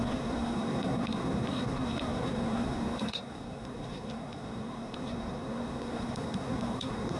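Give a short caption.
Small plastic toy figurines and base parts clicking and tapping as they are handled and pressed together.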